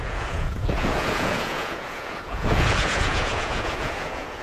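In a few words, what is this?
skis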